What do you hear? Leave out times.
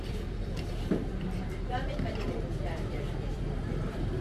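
Low, steady hum of vehicle engines idling.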